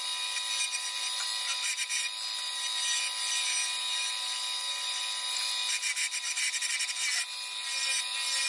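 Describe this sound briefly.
Ash spindle spinning on a wood lathe while a hand-held turning tool cuts into it: a continuous scraping, hissing cut with a steady tone running underneath, dipping briefly now and then as the tool is eased off and reset.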